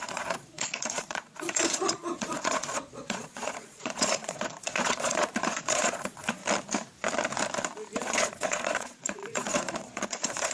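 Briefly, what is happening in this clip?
Small plastic toys clattering and rattling in a tray as they are stirred: quick, irregular clicks and knocks throughout.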